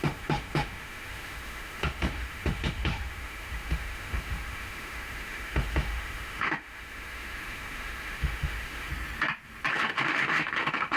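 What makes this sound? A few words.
radio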